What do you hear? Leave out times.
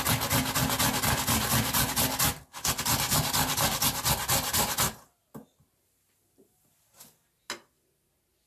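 Fresh tomatoes grated by hand on a metal box grater.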